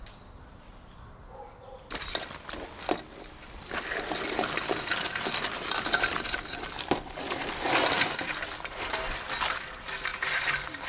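Live crawfish clattering against a white enamel basin and each other as they are tipped into a cauldron of boiling water: a crackling, rattling run of many small clicks that starts about one and a half seconds in and grows louder.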